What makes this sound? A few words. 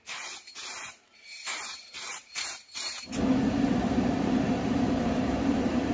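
spray can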